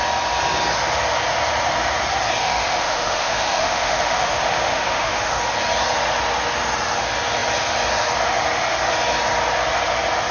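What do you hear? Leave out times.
Handheld hair dryer running steadily with a faint whine in its rush of air, blowing wet acrylic paint outward across a canvas.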